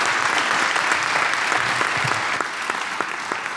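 Audience applause: many people clapping together, thinning out and fading in the last second or so.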